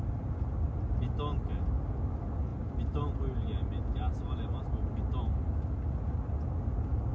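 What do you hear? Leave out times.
Steady low road and engine rumble heard inside a Toyota SUV's cabin while cruising on a highway.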